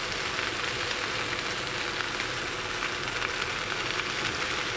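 Ribeye steaks sizzling in butter in frying pans: a steady hiss dotted with small crackles, over a steady low hum.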